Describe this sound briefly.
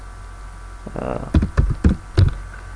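Computer keyboard being typed on: a few irregular clusters of sharp, knocking keystrokes.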